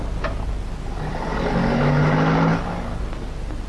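A car engine running with road noise, swelling in loudness for about two seconds and then cutting off suddenly.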